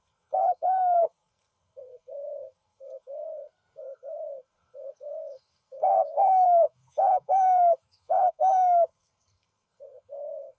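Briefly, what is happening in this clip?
Spotted doves cooing in long runs of repeated notes.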